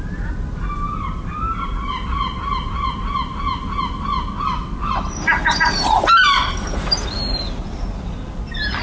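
Gulls calling: a long run of even, quickly repeated yelping notes, about four a second, then a few louder, harsher calls about five and a half seconds in and another a few seconds later.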